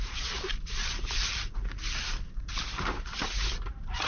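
A series of short scraping or rubbing strokes, each under half a second, in an uneven rhythm of roughly one to two a second.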